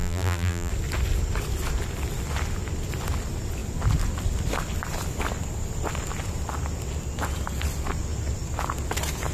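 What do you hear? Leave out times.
Footsteps walking steadily along a dirt path strewn with dry leaves and grass, a continuous run of irregular crunching steps.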